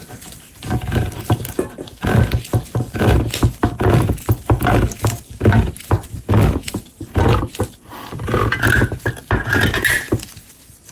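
Handheld crank can opener cutting around the rim of a steel food tin: a fast run of clicks and metal crunches as the cutting wheel turns. It stops about ten and a half seconds in, followed by a few light taps.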